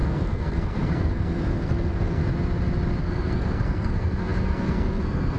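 1998 Yamaha YZF600R Thundercat's inline-four engine running at a steady cruise, mixed with heavy wind rush on a helmet-mounted camera. The engine note creeps slightly higher in the second half.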